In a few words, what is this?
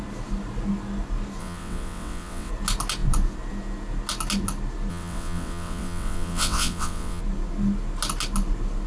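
computer mouse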